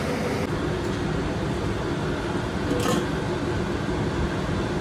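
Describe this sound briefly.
Steady mechanical hum of a kitchen appliance or fan running.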